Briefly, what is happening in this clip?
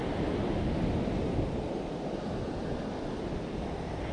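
Sea waves washing and wind buffeting the microphone, a steady low rushing noise.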